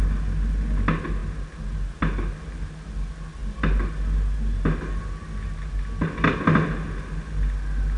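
Distant New Year fireworks going off: about half a dozen sharp bangs spread over several seconds, the loudest right at the start and a quick cluster around six and a half seconds in. Under the bangs runs a steady low rumble.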